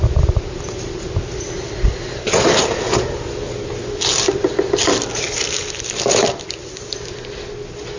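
Knife packaging being handled: crinkly clear plastic wrapping and the cardboard box rustle in short bursts, once about two and a half seconds in and again for about two seconds from four seconds in.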